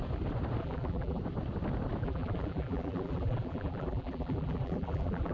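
Wind buffeting the microphone of a camera on a moving road bike: a loud, steady rumbling noise.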